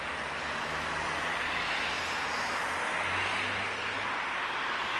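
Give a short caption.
Road traffic noise.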